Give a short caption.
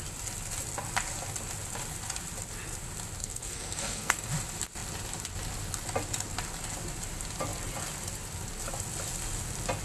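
Egg omelette pieces frying and sizzling steadily in a pan, with scattered scrapes and taps of a spatula against the pan as the pieces are turned.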